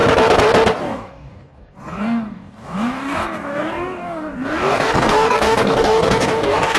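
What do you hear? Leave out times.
Ultra4 race car's engine revving in short rising-and-falling blips as it crawls over boulders.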